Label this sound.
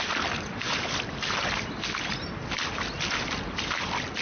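footsteps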